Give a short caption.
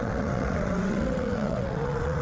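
FPV quadcopter's brushless motors and propellers whining, the pitch rising and falling over and over with the throttle, heard from the camera on board.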